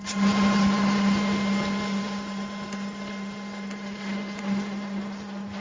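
Blue Star split air conditioner running: a steady low hum with faint air noise, growing a little fainter over the first few seconds.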